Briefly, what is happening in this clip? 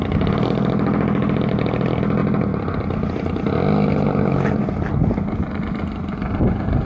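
Radio-controlled aerobatic model airplane's engine and propeller running low and uneven while the plane rolls on the runway.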